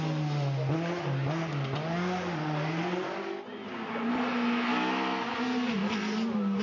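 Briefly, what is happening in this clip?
Rally car engines driven hard on a hillclimb, the engine note rising and falling sharply with gear changes and throttle lifts into corners, with some tyre squeal.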